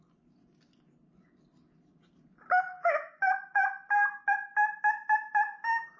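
A mouth diaphragm turkey call blown in a long run of hen yelps, evenly paced at about three a second, starting about two and a half seconds in.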